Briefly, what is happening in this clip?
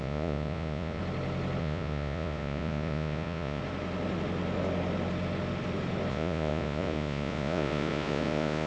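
Narrowboat's diesel engine running steadily under way, a constant low drone.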